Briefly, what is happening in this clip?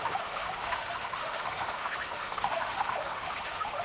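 Small stream trickling and babbling steadily, an even flow of water with constant small splashes.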